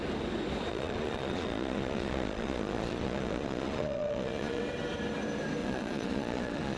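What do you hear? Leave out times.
ScotRail Class 334 Juniper electric multiple unit running in along the platform and slowing to a stop, with a steady rumble of wheels on rail.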